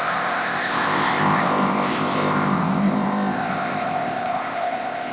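Steady background hum with a broad hiss that swells slightly in the middle and then eases off; a faint steady tone runs through it.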